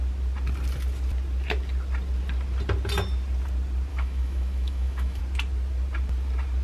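Light, irregular clicks and crinkles of hands assembling a sandwich on plastic wrap: lettuce and wrap rustling and small taps, the sharpest about two and a half seconds in, over a steady low hum.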